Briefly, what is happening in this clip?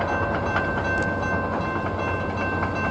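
Norfolk Southern diesel-hauled freight train approaching on a curve.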